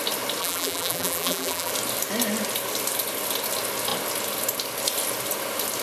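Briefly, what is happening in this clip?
Smoked bacon strips frying in a hot pan: a steady sizzle with many small spattering crackles.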